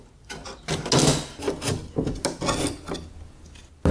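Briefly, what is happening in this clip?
Worn wooden parts of a 1960s Homas foosball table being handled and knocked: a string of wooden knocks, clicks and taps.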